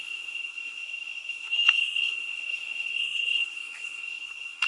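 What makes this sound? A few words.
cricket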